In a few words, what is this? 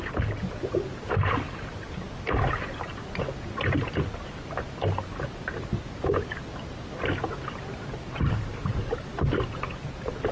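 boat hull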